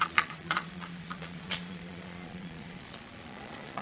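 A few light metallic clicks as a hand wrench is fitted onto the upper shock absorber mounting nut, over a steady low hum that stops about three seconds in, with faint high chirps.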